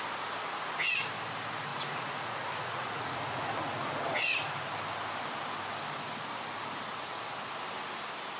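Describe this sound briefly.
Steady high-pitched insect trilling over an even outdoor hiss, with three short chirps.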